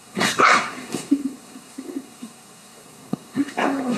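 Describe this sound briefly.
Eight-week-old miniature schnauzer puppy barking in play, about five short barks spread out with pauses between them.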